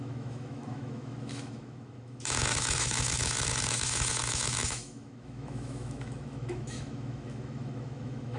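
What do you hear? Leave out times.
Steel fabrication.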